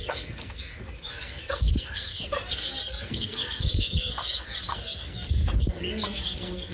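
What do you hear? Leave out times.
Birds chirping and chattering without a break, with clucking calls mixed in and a few short low bumps.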